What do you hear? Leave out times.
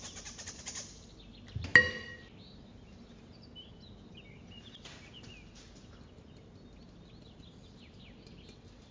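Kitchen utensil work in a bowl.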